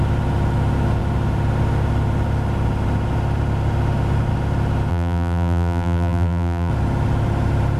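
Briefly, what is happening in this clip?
Light aircraft's engine and propeller running steadily, heard from inside the cockpit in flight.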